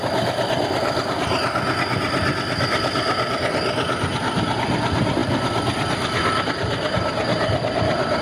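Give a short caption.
Passenger train coaches passing close by at speed: a steady rolling roar with rapid clickety-clack of wheels over rail joints, and a thin wheel squeal that comes and goes.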